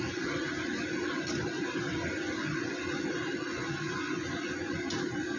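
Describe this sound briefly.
A steady hum runs throughout, with a few sharp clicks of a spatula against the pan as sticky rice and jackfruit are stirred.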